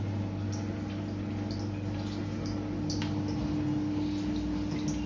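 LG front-loading direct-drive washing machine running mid-cycle: a steady low hum that grows louder about three and a half seconds in, with water dripping and splashing in the drum.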